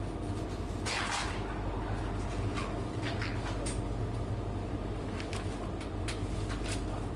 Burgess Road, Southampton, UK - 054 Shopping hum